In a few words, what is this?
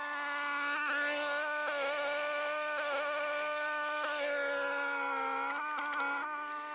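snowblower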